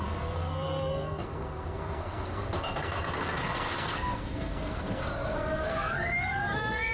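Expedition Everest roller coaster train rumbling along its track, with a rapid rattling clatter for about a second midway. Near the end, riders' voices rise together in a long scream.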